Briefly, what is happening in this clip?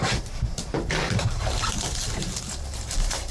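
Clear plastic shrink wrap being torn and crinkled off a cardboard trading-card box, with irregular sharp crackles and taps as the box is handled and opened.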